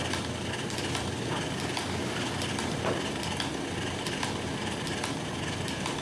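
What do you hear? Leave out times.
Sigma Spectrum infusion pump running steadily while delivering an alteplase loading dose: the pumping mechanism's motor hums with a rapid stream of small clicks.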